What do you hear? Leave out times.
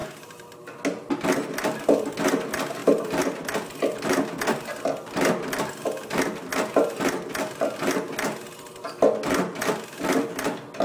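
National riveting machine clacking in quick repeated strokes as rivets are set through a brake shoe's lining.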